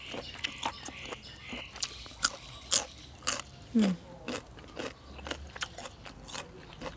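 Close-miked crunchy chewing of beef tripe salad and raw yardlong beans, with crisp crunches about twice a second.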